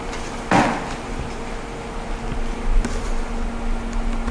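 A single sharp click about three-quarters of a second in, then a faint steady low hum over room tone.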